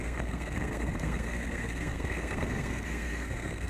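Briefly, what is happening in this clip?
Motorcycle riding on a wet cobblestone road: steady engine and tyre rumble mixed with wind noise on the bike-mounted camera, with a thin steady high whine throughout.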